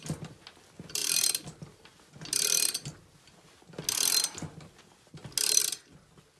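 Ratchet wrench clicking in five short bursts, about one every second and a half, as it is swung back and forth to crank the chain of a Ridgid 226 soil pipe cutter tight around 2-inch cast iron pipe. A softer low knock follows each burst as the cutter chain takes up load on the way to snapping the pipe.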